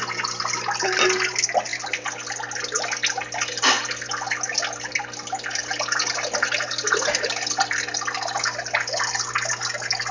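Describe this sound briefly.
Steady trickling of running water, full of small irregular clicks, over a low steady hum.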